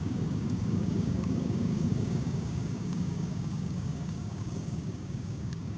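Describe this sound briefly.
Road traffic.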